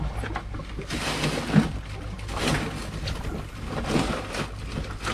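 Water slapping and washing against a fishing boat's hull in irregular surges, over a steady low hum, with a single sharp knock about one and a half seconds in.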